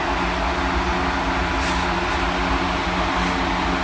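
Steady mechanical hum made of several low steady tones under an even hiss.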